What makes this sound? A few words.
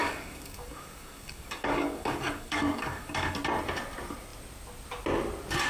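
metal hinge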